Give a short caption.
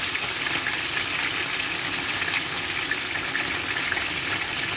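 Pieces of tongkol, a small tuna, sizzling as they fry in hot oil in a frying pan.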